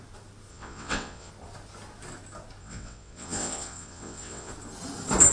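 Handling noises in a small room: scattered clicks and knocks, then a rustling from about three and a half seconds in, over a faint steady low hum. A sharp click comes near the end.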